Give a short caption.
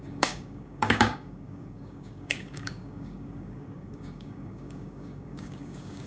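An egg is cracked against the rim of a plate: a few sharp taps.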